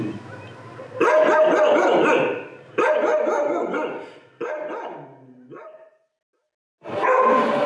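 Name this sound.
dog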